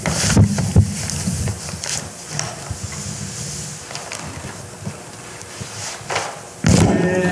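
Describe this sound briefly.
Irregular knocks, bumps and rustling from hands rolling and gripping a Torah scroll on the reading table, picked up close by the lectern microphone.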